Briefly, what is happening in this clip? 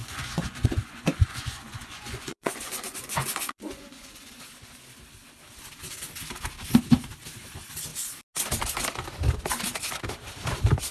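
Sponge and cloth scrubbing and wiping a front-loading washing machine's rubber door seal, glass door and steel drum: irregular rubbing with a few light knocks, broken off abruptly several times.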